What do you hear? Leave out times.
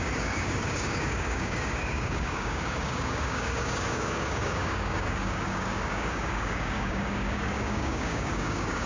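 Steady rumble of passing vehicles.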